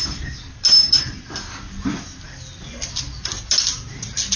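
Steel hand tool clinking and tapping against the steel dies of a workshop machine, a T-handle hex key worked into the die stack. The loudest clink comes about a second in, with a short metallic ring, and a quicker run of clinks follows near the end.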